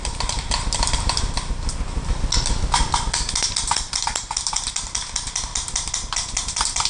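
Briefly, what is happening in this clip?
Dry leaves crunching and twigs snapping underfoot on a forest floor.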